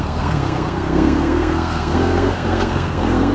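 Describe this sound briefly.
Small four-stroke single-cylinder pit bike engine (Honda CRF110) revving hard, its pitch rising and falling continually as the throttle is worked.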